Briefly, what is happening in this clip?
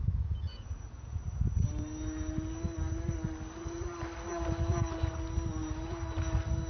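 Electric motor of a mini eco RC racing boat whining.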